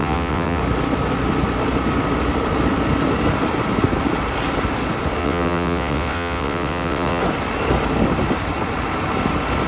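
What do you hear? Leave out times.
Small motorcycle engine running as the bike pulls away and rides along.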